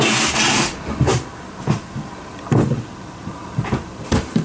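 Handling noises: a brief rustle near the start, then scattered knocks and clicks, several close together near the end.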